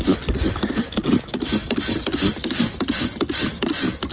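Plastic trigger spray bottle pumped rapidly, about three quick squirts a second, blasting acid solution onto galvanized corrugated roofing metal to wash the foam down the grooves.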